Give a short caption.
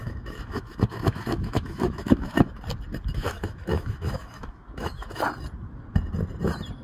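Flat steel pry bar scraping and prying under asphalt roof shingles, many short irregular scrapes and clicks as the shingle tabs are worked loose for a repair.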